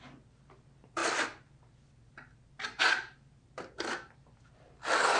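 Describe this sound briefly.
A 3/8-inch square-notch trowel combing thinset mortar into ridges.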